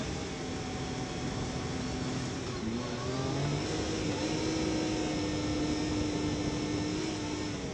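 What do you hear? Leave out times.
Yamaha YXZ1000R side-by-side's three-cylinder engine running under load while the machine speeds up along a dirt trail.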